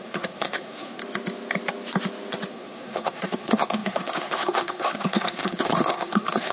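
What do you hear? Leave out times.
Typing on a MacBook keyboard.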